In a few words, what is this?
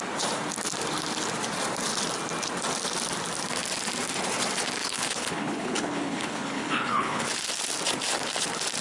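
slime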